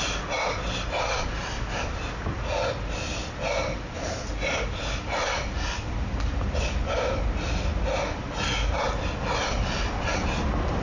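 A man's heavy exertion breathing under a 32 kg kettlebell snatch set: short, sharp, forceful breaths in a steady rhythm, a little more than one a second.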